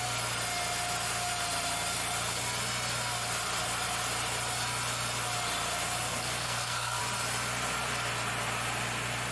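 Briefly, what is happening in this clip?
Engines of a Wood-Mizer LT40 hydraulic sawmill and EG200 board edger running at a steady drone as boards are fed through the edger. A higher whine comes and goes over the drone as the boards are cut.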